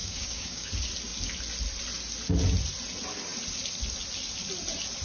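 Steady rushing, hissing water sound, with one loud thump about two seconds in.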